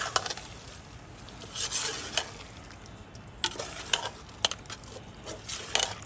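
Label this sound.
stirring pot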